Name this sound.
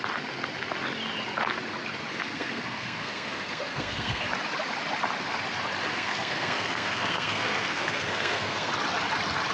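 stream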